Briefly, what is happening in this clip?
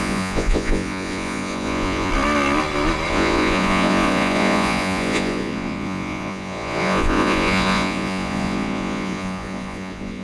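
Honda CRF250R four-stroke single-cylinder motocross bike engine, revving up and dropping back again and again as the bike accelerates and shifts.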